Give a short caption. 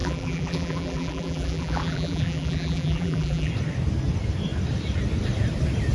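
Open-air ambience: a steady low rumble with faint, scattered bird chirps.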